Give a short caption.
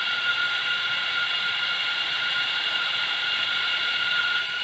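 Sound decoder of an HO scale Rapido EP5 electric locomotive playing the prototype's signature jet-like scream through the model's small onboard speaker as the engine travels down the track.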